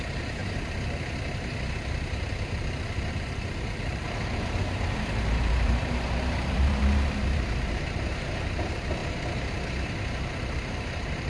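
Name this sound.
traffic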